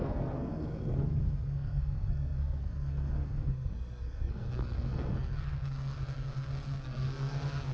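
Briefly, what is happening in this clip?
Steady buzzing hum of a camera drone's propellers and motors, with wind rushing over the microphone.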